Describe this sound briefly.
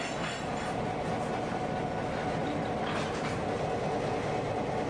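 An EMD GP9 diesel locomotive running as it moves a cut of freight cars.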